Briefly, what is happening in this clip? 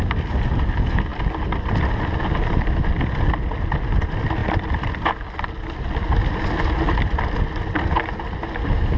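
Carbon hardtail mountain bike running down a dirt singletrack: a steady rumble of tyres on the trail, with small knocks and rattles from the bike and wind buffeting the action camera's microphone.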